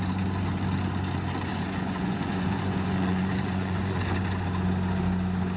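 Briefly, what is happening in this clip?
Kubota DC70 combine harvester working in a rice crop.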